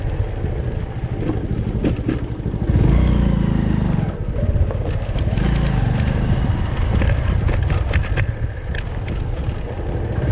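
Motorcycle engine running while riding over a rough dirt trail; its pitch rises and falls again around two and a half to three and a half seconds in, with scattered clicks and knocks throughout.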